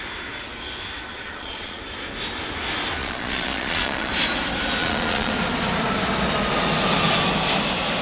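Jet airliner flying overhead, a very loud rushing engine noise that swells over several seconds and then eases slightly, with a whine that falls in pitch through the middle.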